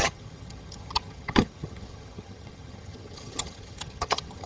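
Shrink wrap on a sealed trading-card box being torn open along its red tear strip: a short rip at the start, then scattered crinkles and small clicks as the wrapper and box are handled, more of them near the end.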